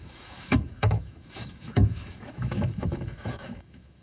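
Steel bottle jack being set onto its mounting prongs under a truck's rear seat: a few hard knocks, the loudest about two seconds in, then a short stretch of scraping as it is worked into place.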